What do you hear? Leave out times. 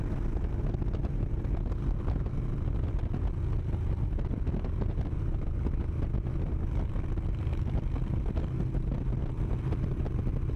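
Harley-Davidson touring motorcycle's V-twin engine running steadily at highway cruising speed, a continuous low rumble mixed with road and wind noise.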